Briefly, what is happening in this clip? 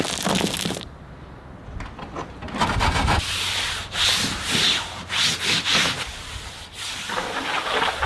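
A hand with a cloth rubbing wood-grain vinyl sheet flat onto a plywood panel in repeated, uneven strokes, pressing it into the adhesive beneath.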